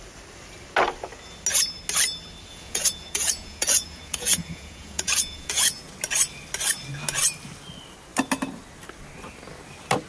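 A kitchen knife drawn quickly along a sharpening rod: a run of ringing metal scrapes, about two a second for several seconds, then two single strokes. Near the end come softer sounds of the knife cutting raw meat on a wooden board.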